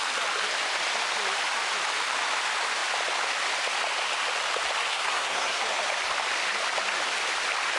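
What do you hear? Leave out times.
Shallow water rushing steadily over the limestone cascades of a waterfall, a constant even rush with no breaks.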